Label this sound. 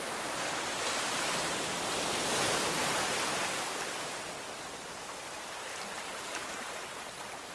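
ocean surf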